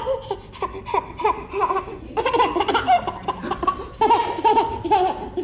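A baby laughing hard: long runs of quick, high belly laughs, breaking off briefly twice.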